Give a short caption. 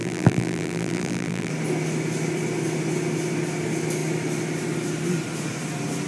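Automatic tunnel car wash heard from inside the car: a steady mechanical hum over a hiss of spraying water, with a handful of sharp knocks and slaps as the cloth curtains and brushes strike the windshield.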